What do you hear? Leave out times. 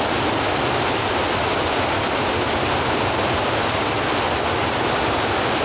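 A waterfall cascading down tiers of rock ledges, flowing steadily: an even, unbroken rush of water.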